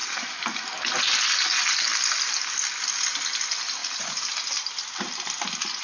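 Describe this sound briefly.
Hot oil sizzling in a small saucepan as breaded chicken pieces, fried golden brown and done, are stirred and lifted out with a slotted spoon.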